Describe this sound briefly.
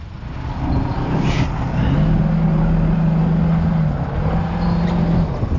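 A fishing boat's machinery running loudly.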